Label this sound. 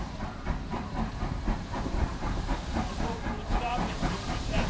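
steam locomotive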